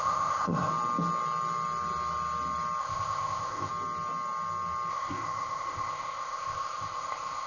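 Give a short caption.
Commercial hat steamer jetting steam, a steady whistling hiss while a felt hat brim is held in the steam to be shaped.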